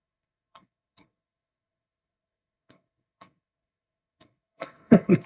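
Computer mouse button clicking, five single clicks spaced unevenly over about four seconds, while letters are handwritten with the mouse. Near the end comes a louder, short vocal sound.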